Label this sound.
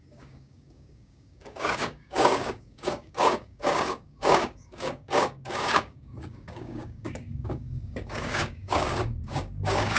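mortar trowel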